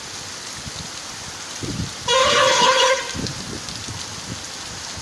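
Steady rain falling, with a vehicle horn giving one honk of under a second about two seconds in.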